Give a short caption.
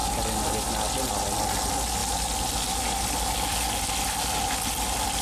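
Tilapia frying in a pan of hot oil.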